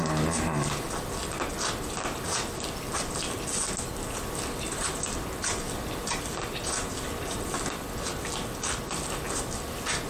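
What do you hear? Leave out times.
Close-miked eating of corn on the cob: kernels crunching and popping off the cob as many small, irregular wet clicks.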